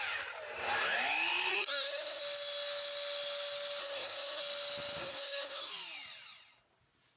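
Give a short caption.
Festool Kapex KS 120 miter saw starting up.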